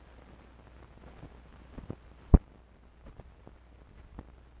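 Surface noise of a 16 mm film print's soundtrack running over blank run-out: scattered clicks and pops from dust and scratches on the film, over a steady low hum and faint hiss, with one loud pop about two and a half seconds in.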